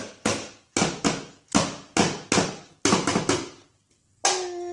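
A child drumming with a pair of sticks on a cardboard box and a plastic rock: sharp taps in an uneven rhythm, about two to three a second. About four and a half seconds in, he starts singing over the taps.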